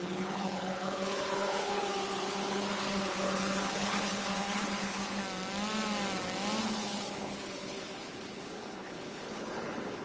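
Large multirotor fishing drone lifting off and flying out with a hanging bait. Its motors give a steady pitched hum that wavers briefly about five and a half seconds in and fades as the drone flies away.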